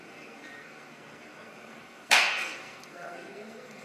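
Baseball bat hitting a pitched ball once: a single sharp crack a little past halfway, trailing off in a short ringing tail.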